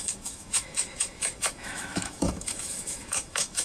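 A string of small, sharp clicks, roughly three a second and irregular, from handling small paper pieces and tools at a craft table, with one heavier knock about halfway through.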